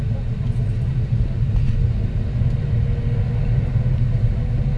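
Cabin noise in an Airbus A380-861 over the wing while taxiing: a steady low rumble from its Engine Alliance GP7200 turbofans at low taxi power and the rolling airframe, with a faint steady whine above it.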